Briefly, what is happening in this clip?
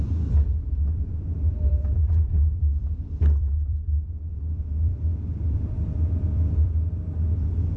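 Komatsu PC200 excavator's diesel engine running steadily, heard from inside the cab as a loud low rumble.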